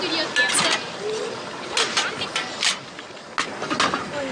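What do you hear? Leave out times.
Hinged steel panels of a folding Firebox camp stove being snapped together: a series of sharp metal clicks and clacks, irregularly spaced, as the panels lock into place.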